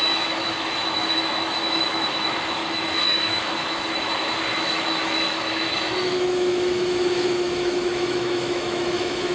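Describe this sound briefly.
A business jet's engines rumbling on its takeoff roll. After a cut.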